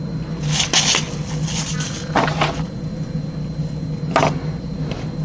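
A few sharp plastic clicks and knocks from a small screw organizer box being snapped shut and set aside, and small tools set down on the work table, over a steady low hum.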